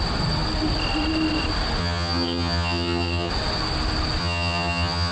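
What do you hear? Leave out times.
Night insect chorus: a steady high-pitched cricket trill.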